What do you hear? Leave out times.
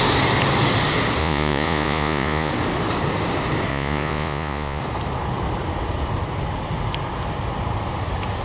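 Boeing 737-800's CFM56-7B jet engines rumbling, fading steadily as the airliner rolls away down the runway after touchdown.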